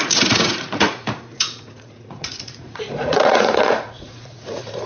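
Handling noises: a few sharp clicks and short rustles, then a louder scraping rustle about three seconds in.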